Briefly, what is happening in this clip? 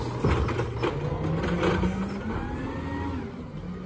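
Natural-gas Peterbilt 520 side-loader garbage truck running while its automated arm grabs, lifts and dumps recycling carts, with repeated clunks and bangs of carts and their load in the hopper over the steady engine.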